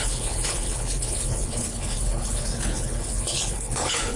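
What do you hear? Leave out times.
Egg frying in hot oil in an aluminium wok, with a steady sizzle.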